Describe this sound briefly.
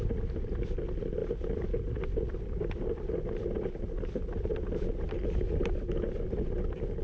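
Loaded three-wheeled jogging stroller, used as a cargo cart, rolling over rough asphalt: a steady rumble from the wheels with constant small rattles and clicks from the frame and load. Wind buffets the microphone.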